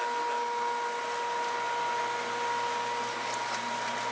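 Steady factory machinery running: an even mechanical noise with a constant high whine and a low hum, from the processing equipment of a snack-chip plant.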